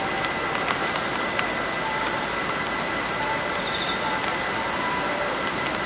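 Insect chirping in short pulsed trills of four or five quick notes, repeating about every second and a half over steady background noise, with a few faint short whistles in between.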